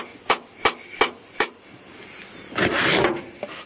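A can of Copenhagen dip being packed: sharp taps on the can, about three a second, five times, then a short rustle a little under three seconds in.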